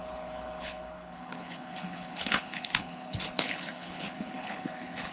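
Irregular sharp clicks and knocks, a dozen or so over about three seconds, from gear being handled at close range. They begin over a faint steady hum that fades out about a second in.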